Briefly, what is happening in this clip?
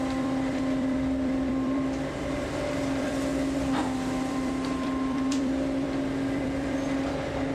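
Steady drone of a longline fishing boat's engine and deck machinery: one strong, even hum with fainter overtones over the rush of wind and sea.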